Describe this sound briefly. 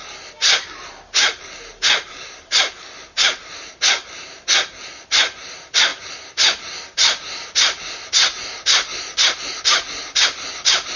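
A man's forceful, rhythmic breaths through the nose in Sudarshan Kriya bellows breathing, each a short sharp rush of air.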